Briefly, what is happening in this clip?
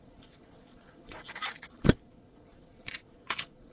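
Plastic RC truck chassis parts and an aluminum frame rail being handled and set down on a workbench: scattered clicks and light knocks.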